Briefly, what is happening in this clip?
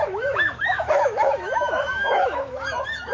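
A harnessed team of racing sled dogs barking and yipping all together without a break, many voices overlapping.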